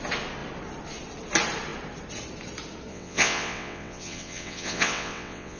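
Five sharp taps at irregular intervals, the loudest about a second and a half and three and a half seconds in, each with a brief ring of room echo.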